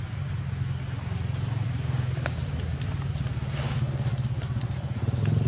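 Steady low drone of an engine running nearby, with a thin high-pitched whine held over it and a few faint clicks.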